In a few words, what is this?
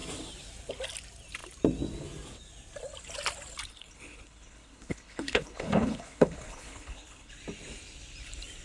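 boat paddle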